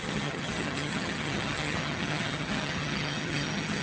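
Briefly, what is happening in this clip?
Freight cars rolling past on steel rails: a steady rumble of wheels and trucks.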